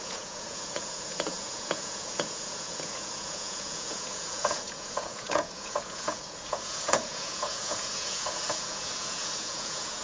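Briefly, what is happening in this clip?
A metal ladle knocks and scrapes against a large aluminium cooking pot as broth is stirred and vegetables are dropped in: irregular clinks.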